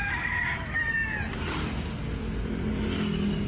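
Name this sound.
rooster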